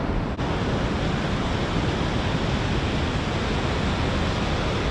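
Steady rush of river white water, a constant noise with no breaks.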